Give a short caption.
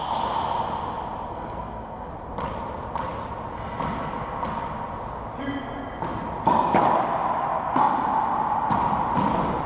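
Racquetball rally: a rubber ball struck by racquets and slamming off the walls and floor of an enclosed court, many sharp cracks in irregular succession, each ringing on in the court's echo.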